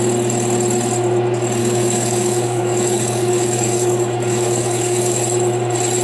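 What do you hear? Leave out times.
Metal lathe running steadily with a hum while the tool takes a light facing cut across the base of a Stihl 031 chainsaw cylinder.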